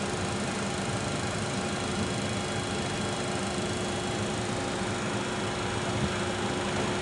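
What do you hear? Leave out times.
Steady cockpit noise of a Challenger business jet taxiing: engines at low thrust with the cabin fans, an even rushing noise with a few constant hums and a faint high whine.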